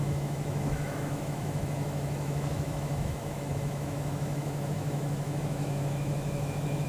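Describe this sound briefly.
Electric NS Sprinter train standing at the platform, its onboard equipment giving a steady low hum.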